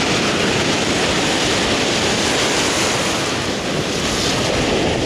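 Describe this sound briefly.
Ocean surf breaking on a sand beach and washing through the shallows: a steady rush that swells louder a couple of times.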